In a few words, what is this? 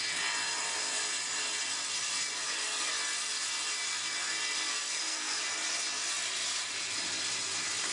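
table saw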